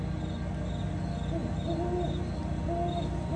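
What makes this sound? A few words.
cricket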